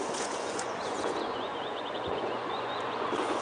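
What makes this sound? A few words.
crossing bell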